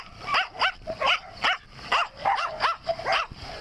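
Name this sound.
dog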